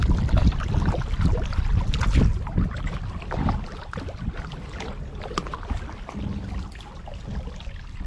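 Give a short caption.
Kayak paddle strokes dipping and splashing, with water moving along a plastic sit-on-top hull.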